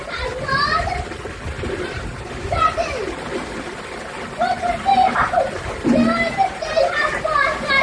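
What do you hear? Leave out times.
Children shouting and calling to each other while playing in a swimming pool, with water splashing over the steady pour of a fountain spout into the pool.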